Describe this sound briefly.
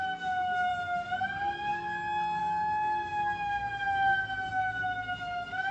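Curfew siren wailing: a single tone that rises quickly.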